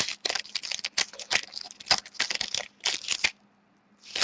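Trading card pack being opened by hand: the wrapper crackles and crinkles in a quick series of sharp rustles as the cards are pulled out and handled. It pauses briefly about three and a half seconds in, then starts again.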